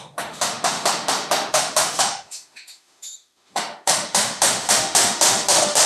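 A hammer driving nails into wooden wall panelling with quick, even blows, about five a second. The blows come in two runs of a couple of seconds each, with a short pause between.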